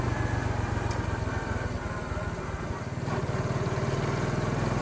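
Small four-speed motorcycle engine running steadily, its note dipping slightly a little past halfway and then picking up again.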